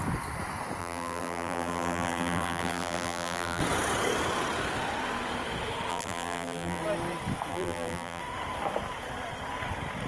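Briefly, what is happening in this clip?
Wind buffeting the microphone, with common cranes calling now and then from flocks flying overhead.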